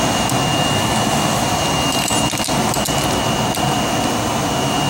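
Light metallic clicks of a wrench working the nut on a nose-gear pivot bolt as it is retorqued to 30 inch-pounds. A quick cluster of clicks comes about two to three seconds in, with single clicks before and after, over a steady faint hum.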